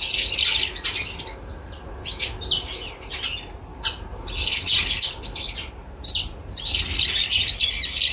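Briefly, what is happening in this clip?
Small songbirds chirping in quick clusters of short, high calls, coming in bursts with brief gaps between them.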